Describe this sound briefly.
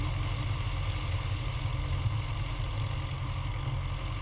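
Cessna 150M's Continental O-200 four-cylinder air-cooled engine and propeller running at low taxi power.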